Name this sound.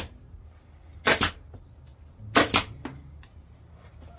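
staple gun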